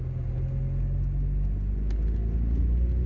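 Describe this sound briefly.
Ford Capri 1.6S's four-cylinder engine heard from inside the cabin while driving: its note climbs, drops back, and climbs again several times over a steady low rumble.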